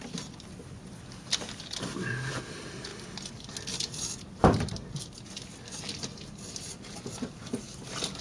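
Handling noise from spark plug wires and their rubber boots being worked by hand under a plastic wiring loom in an engine bay: light rustling and small clicks, with one sharper knock about four seconds in.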